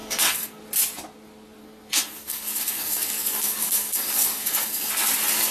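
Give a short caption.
Stick (arc) welding of steel rod.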